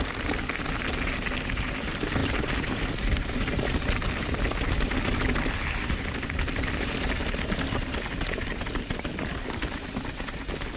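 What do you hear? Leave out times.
Nukeproof Dissent 290RS downhill mountain bike rolling over a loose, rocky trail: a steady crunch and rattle of tyres on stones, dense with small clicks, over a constant low rumble.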